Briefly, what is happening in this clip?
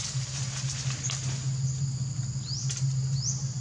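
Outdoor ambience.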